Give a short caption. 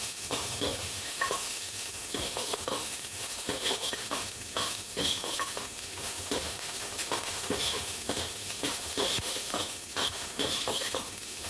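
Diced onion, garlic and dried red chillies frying with a steady sizzle in a wok, stirred with a metal ladle that scrapes and knocks against the pan many times.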